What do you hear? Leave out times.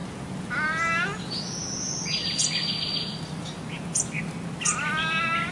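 Birds chirping and calling.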